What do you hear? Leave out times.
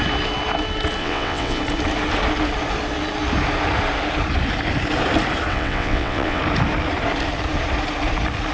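Mountain bike running fast down a loose dirt trail: a steady rush of wind and tyre noise with a steady hum underneath and occasional knocks as the bike hits bumps.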